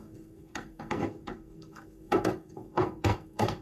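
Metal kitchen tongs clicking and tapping against a plastic container as pieces of boiled chicken breast are laid and pressed in: about ten sharp knocks at uneven intervals, the loudest cluster in the second half.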